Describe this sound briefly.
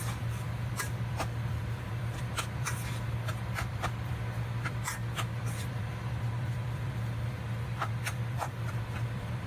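Metal fork clicking and scraping against a stainless steel pot while a shredded chicken filling is stirred, in scattered irregular clinks over a steady low hum.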